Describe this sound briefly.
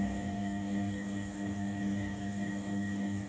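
Front-loading washing machine running.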